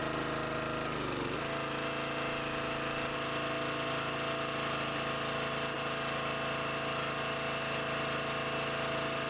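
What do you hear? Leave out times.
Small gasoline engine of a Mighty Mac hydraulic log splitter running steadily.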